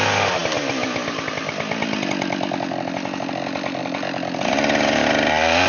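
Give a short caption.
Husqvarna 572xp 70cc two-stroke chainsaw running at high revs while cutting into a standing tree trunk.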